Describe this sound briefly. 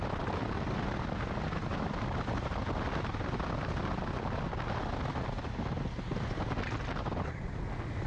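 Wind rushing over the microphone of a motorcycle-mounted camera at road speed, with the motorcycle's engine running steadily underneath.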